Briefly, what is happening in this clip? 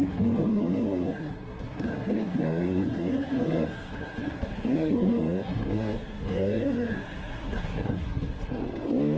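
Off-road motorcycle engine revving up and down as it is ridden.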